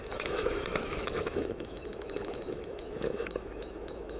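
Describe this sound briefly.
Spinning reel being cranked to reel in line, its gears and mechanism ticking and rattling right by the microphone.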